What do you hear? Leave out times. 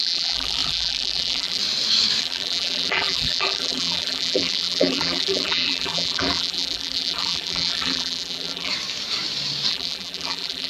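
Vegetable rice sizzling in an aluminium pot on a gas burner, a steady hiss, with scattered clinks and knocks of a wooden spoon against the pot.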